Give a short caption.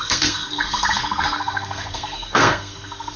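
Water trickling and dripping from a jug onto a kilo of sugar in a saucepan.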